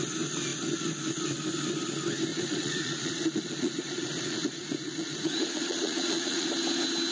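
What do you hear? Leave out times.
Power drill running a step drill bit into the brass jaw of a welder's ground clamp, enlarging a hole for a bigger fastener.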